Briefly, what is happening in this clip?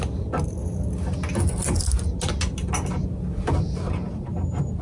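Irregular clicks, ticks and short scrapes as a small hand tool pries and picks old wood veneer off a nightstand top; the veneer has been re-glued and is coming away in small bits.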